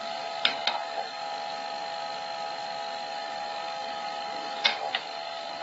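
Sony Betamax SL-F60 video recorder mechanism running with a steady faint whine made of several tones, broken by two pairs of quick mechanical clicks, one pair about a second in and another near the end.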